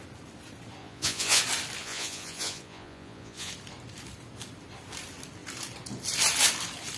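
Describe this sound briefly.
A sheet of butter paper rustling and crinkling as it is handled and spread flat. It comes in several short bursts.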